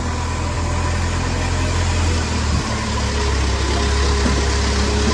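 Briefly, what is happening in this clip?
Heavy diesel machinery engine running.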